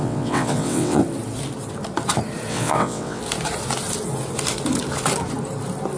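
Hands kneading raw minced pork shoulder in a bowl: quiet, irregular wet squishes and soft slaps of the meat, with a few sharper clicks.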